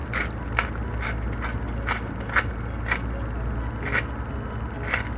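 Wooden pepper mill twisted by hand, grinding black pepper in short, even grinding strokes about two a second, which stop shortly before the end. A low steady hum runs underneath.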